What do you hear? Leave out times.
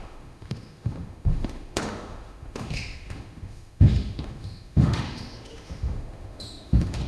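Squash rally on a glass show court.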